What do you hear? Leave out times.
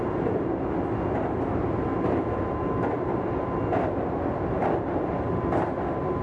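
Kintetsu 5200 series electric train with GTO-VVVF traction running at a steady speed.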